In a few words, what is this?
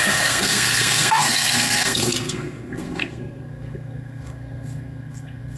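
water tap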